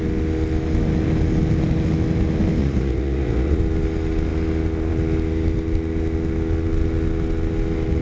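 Kawasaki Ninja 250R's small parallel-twin engine cruising in sixth gear at freeway speed, a steady hum that holds one pitch throughout, over a heavy low rush of wind and road noise.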